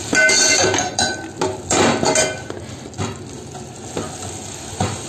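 Steel spoon stirring mint leaves as they fry in a little oil in a metal pot, scraping the pot over a soft sizzle. Two louder scrapes with a ringing metallic clink come about a half and two seconds in, followed by lighter stirring.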